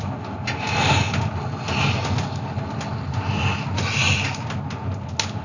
Furnace Burning
burning, stove, Furnace, ignite, fire